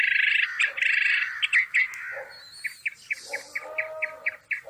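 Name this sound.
bird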